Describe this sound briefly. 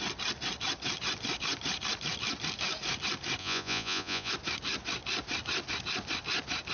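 Homemade folding bucksaw cutting through a fallen log, with quick, even back-and-forth strokes of the blade rasping through the wood.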